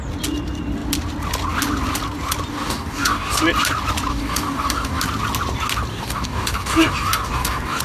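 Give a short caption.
Jump rope swung side to side in side swings with switches of the leading hand, the rope slapping the pavement in quick, regular strokes over a continuous whoosh through the air.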